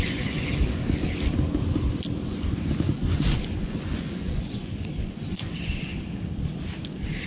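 Birds chirping over a low rumble of wind on the microphone, with a few sharp clicks about a third, half and two-thirds of the way through.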